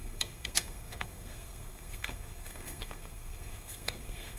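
Scattered light clicks and taps of hand tools and hardware being handled, as a 5 mm hex key and a mounting bolt are readied to fit a motorcycle handlebar perch mount.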